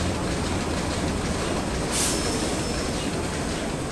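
MAN S6V35 six-cylinder submarine diesel engine from 1917 running steadily, with a short sharp hiss about two seconds in.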